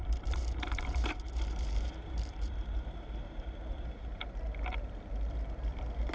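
Wind buffeting the microphone of a camera riding on a moving bicycle, a steady low rumble, with a few short clicks and rattles scattered through it.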